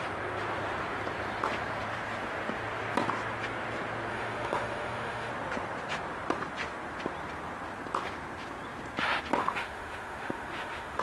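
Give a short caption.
Tennis rally.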